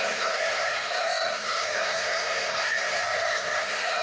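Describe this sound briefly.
Electric tool spinning an MBX Vinyl Zapper rubber eraser wheel against a car's paint to strip vinyl decals and adhesive.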